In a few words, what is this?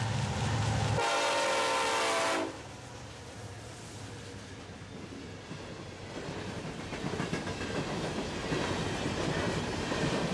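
freight train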